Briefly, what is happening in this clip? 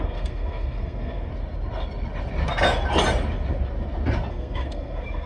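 Coal train's hopper wagons rolling past close by: a steady rumble of steel wheels on the rails, broken by sharp knocks and clanks.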